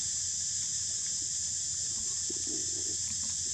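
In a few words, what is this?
insects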